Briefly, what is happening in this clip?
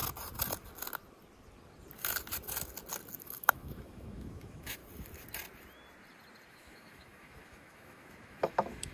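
Scattered short clicks and taps of a kitchen knife cutting greens and small fruit by hand, in a few brief clusters.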